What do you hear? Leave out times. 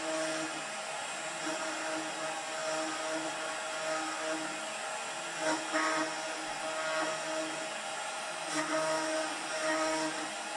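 CNC router spindle running steadily as a chamfer bit engraves characters into wood, with the Z axis repeatedly lifting and plunging.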